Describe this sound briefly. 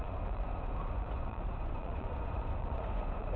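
MÁV class 448 (M44) diesel shunting locomotive's engine idling with a loud, steady, deep rumble.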